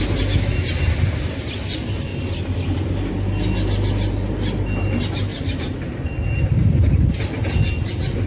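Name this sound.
birds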